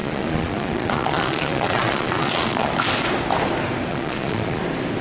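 Cheerleaders clapping and stomping on a gym mat: a run of sharp, irregular claps and thumps lasting about three and a half seconds, over the steady hum of a crowded gymnasium.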